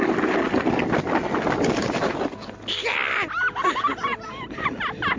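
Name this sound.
snow crunching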